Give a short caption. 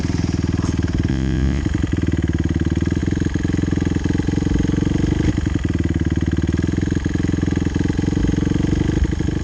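Dirt bike engine running as it rides a rough forest track, heard from the bike itself.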